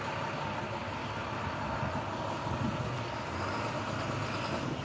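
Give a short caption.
International trash truck with a New Way packer body working at the curb: the engine runs under the hydraulic packer in a steady drone, without a vacuum-like whine.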